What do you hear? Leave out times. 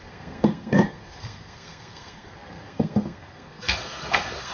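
Eggs being set one at a time into a clay bowl.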